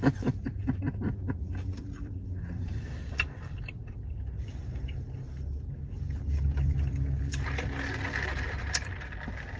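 Someone chewing fast food with small crunches and mouth clicks, over a low steady rumble inside a car.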